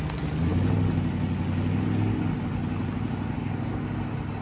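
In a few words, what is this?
train horn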